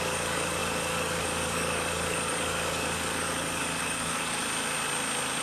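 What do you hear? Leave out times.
A corded HiKOKI drill drives a homemade wooden scroll saw.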